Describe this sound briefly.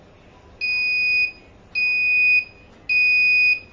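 Buzzer of an Arduino Nano proximity-alarm circuit sounding while it is tested with its ultrasonic sensors.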